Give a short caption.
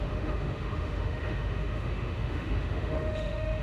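Taiwan Railways Tze-Chiang express train running at speed, heard from inside the carriage: a steady rumble of wheels on rail with faint whining tones that drift slowly in pitch, and scattered short clicks.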